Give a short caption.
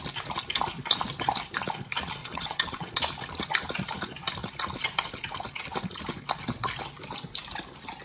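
Pit bulls lapping water from plastic tubs: a quick, continuous run of wet laps.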